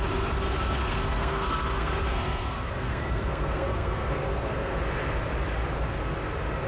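Jet engines of an Airbus A340-600, its four Rolls-Royce Trent 500 turbofans, running: a steady rushing noise with a low rumble and a high engine whine. It drops a little in level about two and a half seconds in.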